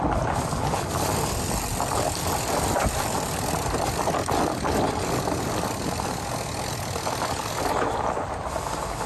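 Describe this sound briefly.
Fat-bike tyres rolling over a sandy, pine-needle-strewn forest trail.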